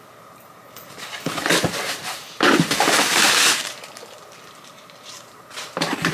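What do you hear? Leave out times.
Cardboard shipping box being opened by hand: the packing tape slit and pulled off and the flaps torn open, in irregular bursts of scraping, tearing and rustling with short pauses between.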